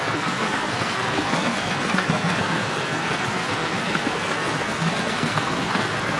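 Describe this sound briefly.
Forest stream running steadily.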